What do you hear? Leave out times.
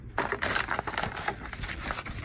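Folded paper instruction sheet being handled and unfolded: uneven rustling and crinkling of paper.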